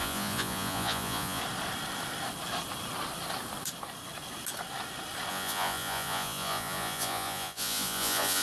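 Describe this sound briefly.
Scattered light clicks and taps of small brass and steel locomotive valve parts being handled, over a faint workshop background.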